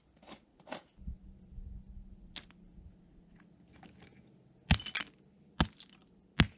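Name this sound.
rock hammer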